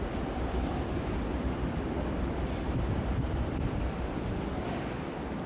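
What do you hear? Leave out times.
Electric train pulling out of the station: its motors give several rising whines over the rumble and clatter of the wheels.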